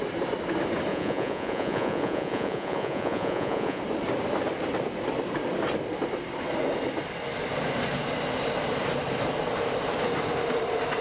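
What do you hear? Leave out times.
Container wagons of a long freight train rumbling and clicking over the rail joints as they pass.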